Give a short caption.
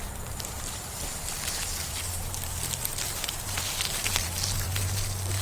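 Redwood model house burning in open flame: a steady wood fire crackling and popping.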